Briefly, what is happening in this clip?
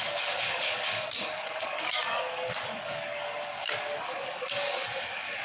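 Spring-loaded desoldering pump (solder sucker) being cocked and fired on the solder joints of a small electrolytic capacitor on a TV power board: a series of sharp clicks and snaps.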